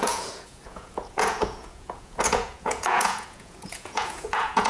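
Socket ratchet being worked to tighten the handle bolts on a telescope base's wooden side panel: short bursts of ratchet clicks and knocks, coming irregularly every half second or so.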